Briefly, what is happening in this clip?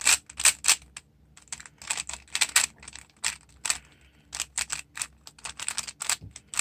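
A 3x3 Rubik's Cube being turned by hand: quick runs of sharp plastic clicks as its layers are rotated, in irregular bursts of moves with short pauses between them.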